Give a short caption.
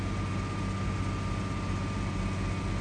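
Tractor engine running steadily as the tractor drives along, heard from inside the cab: a steady low drone with a thin, even whine above it.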